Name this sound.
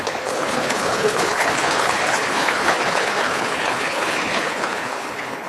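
crowd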